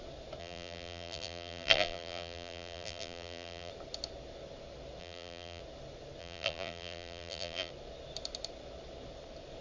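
Scattered clicks from a computer mouse and keyboard, single or a few in quick succession, over a faint steady room hum.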